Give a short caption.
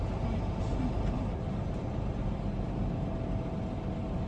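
Semi-truck's diesel engine and road noise heard from inside the cab while driving, a steady low rumble with a couple of faint clicks.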